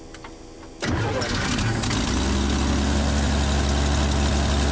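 1955 Chevrolet 6100 truck's inline-six engine starting: a couple of faint clicks, then about a second in it fires, stumbles briefly and settles into a steady idle.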